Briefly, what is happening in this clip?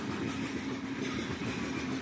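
Freight train wagons rolling steadily past, a continuous rumble of steel wheels on rail with occasional clacks.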